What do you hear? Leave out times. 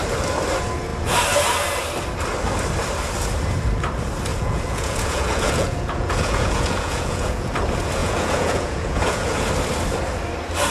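Komatsu PC200F harvester's diesel engine and hydraulics running steadily as its Komatsu 378E head feeds and delimbs eucalyptus stems.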